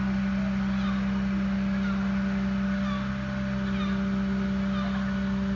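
Steady low drone of a fire brigade aerial ladder truck's engine running to work the ladder, with short falling bird calls about once a second above it.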